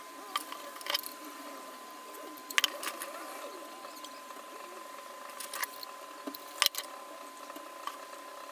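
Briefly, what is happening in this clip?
Irregular small clicks and taps of hands handling plastic ping-pong-ball eyes and copper wire while fitting them onto a silicone puppet head, with a few sharper knocks, over a steady high-pitched hum.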